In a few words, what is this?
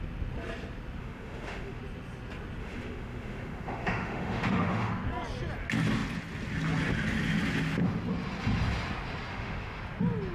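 crane engine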